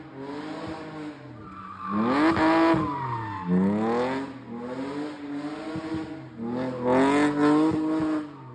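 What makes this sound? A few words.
car engine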